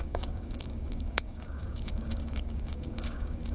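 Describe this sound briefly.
Light clicks and rattles of a small plastic robot kit being handled, its thin steel wire linkage rods and hooks ticking against the plastic frame, with a few sharper clicks scattered through.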